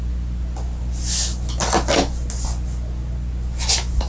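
Oracle cards being handled: a soft slide of card against card about a second in, then a few light flicks and taps of cards, over a faint steady hum.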